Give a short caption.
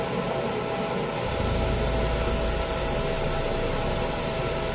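Fiber laser marking machine running with a steady hum and a thin whine.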